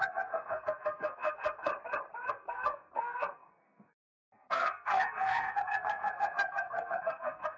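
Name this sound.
rooster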